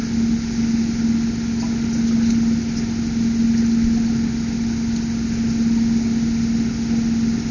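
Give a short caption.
TIG welding arc on mild steel, a steady hiss over a steady low hum, as filler rod is fed in to fill and build up a hole.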